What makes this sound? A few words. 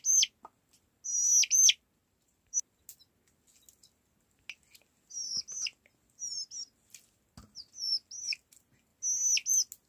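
bird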